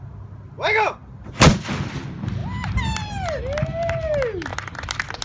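A black-powder cannon fires once, a single very loud boom just under one and a half seconds in, after a brief shout and followed by a low rumbling tail. Voices call out afterwards, and rapid clapping starts near the end.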